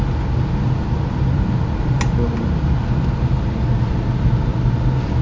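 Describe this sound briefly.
Steady mechanical hum of room background noise, like a fan or air conditioning. A few sharp little clicks sound over it.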